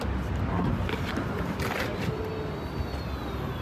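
Tesla Model Y power liftgate opening: a click about a second in, then the liftgate motor running with a faint high whine as the tailgate rises.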